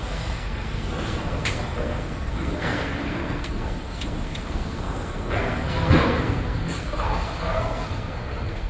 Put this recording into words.
Traffic Sound, Construction Sound, In the square outside the community, Sony PCM D50+ Soundman OKM II